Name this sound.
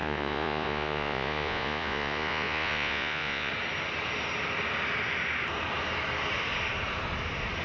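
jet engine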